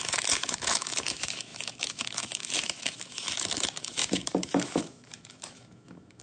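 A foil trading card pack's wrapper being torn open and crinkled, dense crackling for about five seconds, then it stops.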